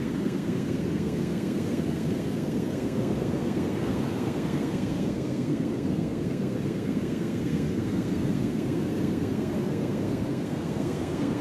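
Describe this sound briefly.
Heavy surf breaking on a beach, with wind rumbling on the microphone.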